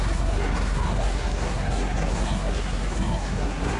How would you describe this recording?
sitting at the Landwehrkanal, listening to the air, Friday evening. A tourist boat is passing by, sounds from a distance. (SD702, NT1 ORTF)